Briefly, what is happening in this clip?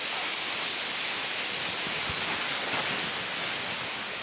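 Steady hiss of outdoor background noise.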